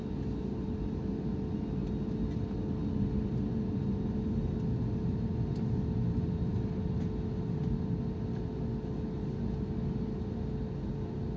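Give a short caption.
Cabin noise inside an Airbus A321neo on the ground with its engines at idle before the takeoff roll.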